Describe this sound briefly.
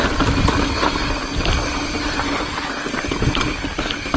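Mountain bike on a rocky trail, heard from the rider's camera: wind buffeting the microphone and tyres rumbling over rock, with scattered rattling clicks from the bike.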